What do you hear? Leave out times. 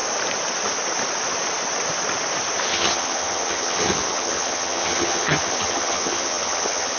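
Steady high-pitched insect chorus filling the bush, with a few short knocks and rustles from handling a backpack and gear.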